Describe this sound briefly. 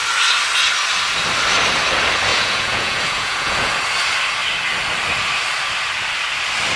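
Jet airliner engines running at taxi power: a steady hissing rush with a faint whine.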